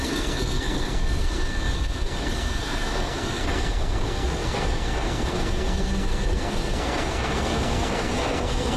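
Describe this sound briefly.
Nankai 6000 series electric train running along the platform, with a steady low rumble and wheels knocking over rail joints.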